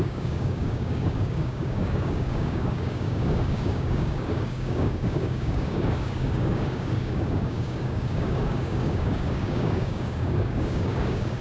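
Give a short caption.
Motorboat under way, its engine a steady low drone beneath wind buffeting the microphone and water rushing past the hull.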